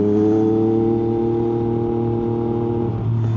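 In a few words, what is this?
motorcycle engine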